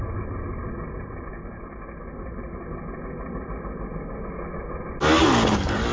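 Hero Xpulse 200's single-cylinder engine as the bike is ridden up and over a dirt hump with its front wheel in the air, heard dull and muffled behind an even rushing noise. About five seconds in the sound becomes clear and close, the engine's pitch rising and falling as it is revved.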